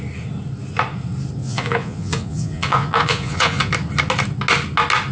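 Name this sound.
spatula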